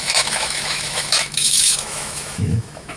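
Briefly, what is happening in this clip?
Hand pepper mill grinding black pepper: a run of quick gritty clicks as it is twisted.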